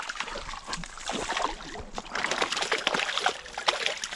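A hooked brook trout thrashing at the surface in shallow water, a steady run of small irregular splashes.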